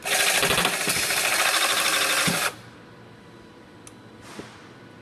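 Pro Spot self-piercing-rivet tool running with its removal mandrel, pressing a rivet out of a triple-layer aluminium panel. A steady motor noise runs for about two and a half seconds, with a few sharp knocks near its start, then stops abruptly.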